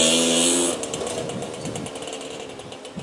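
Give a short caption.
Jawa Pionýr 21's small two-stroke single-cylinder engine running as the moped rides away along the driveway.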